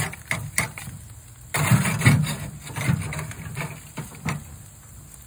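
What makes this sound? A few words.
grill utensils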